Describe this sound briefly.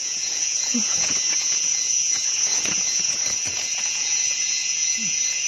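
Steady chorus of forest insects, a continuous high-pitched drone, with a few faint rustling clicks over it.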